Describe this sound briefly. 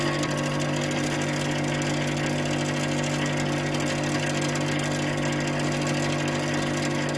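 Industrial refrigeration (cooling) plant running steadily: a constant mechanical hum made of several steady tones, the strongest a low hum, over an even hiss.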